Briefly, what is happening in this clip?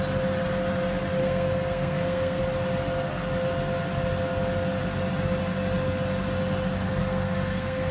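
Passenger boat's engine running steadily under way, a constant low drone with a steady high-pitched whine over it.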